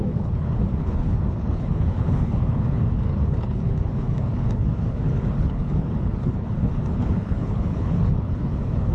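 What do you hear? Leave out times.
Motorcycle on the move: heavy wind rush on the camera microphone over the engine's running note.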